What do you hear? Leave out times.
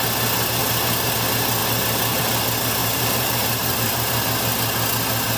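Freshly rebuilt 327 Chevy small-block V8 running steadily at idle with an even, unchanging pulse, being run in after installation.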